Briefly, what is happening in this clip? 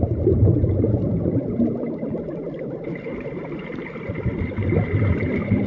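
Underwater bubbling and gurgling.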